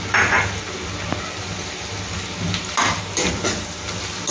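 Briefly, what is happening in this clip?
Chopped onions and green chillies sizzling in hot oil in a steel pot, stirred with a steel ladle that scrapes and knocks against the pot several times at uneven intervals.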